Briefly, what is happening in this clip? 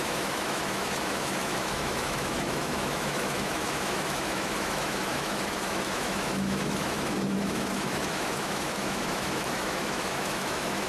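Heavy rain falling steadily, an even hiss of drops.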